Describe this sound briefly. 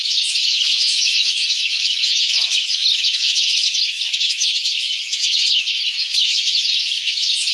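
Many small songbirds chirping and twittering together in a dense, unbroken chorus at a steady level.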